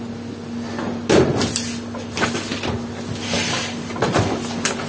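Microphones and papers being handled on a table: one sharp knock about a second in, then several lighter clicks and rustles, over a faint steady hum.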